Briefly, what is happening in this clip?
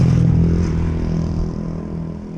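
A motor vehicle passing by on the road.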